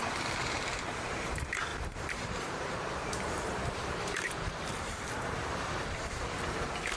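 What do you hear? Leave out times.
Scooter rolling along a concrete sidewalk with a steady rushing noise.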